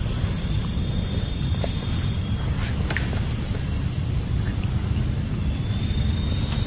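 Night insects giving a steady high-pitched drone, over a low background rumble, with a couple of faint ticks.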